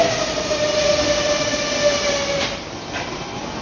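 Meitetsu 6500/6800 series electric train rolling into the platform and braking to a stop, with a steady whine that sinks slightly in pitch and cuts off about two and a half seconds in. Two short clicks follow as it comes to rest.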